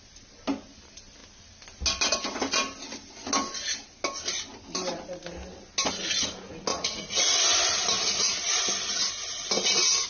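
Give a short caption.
Metal ladle scraping and clinking against a wok and pot while a hot mustard-oil tempering of spices is spooned into cooked moong dal.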